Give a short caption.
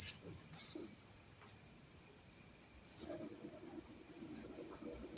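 Crickets trilling steadily in one high, continuous pulsing note.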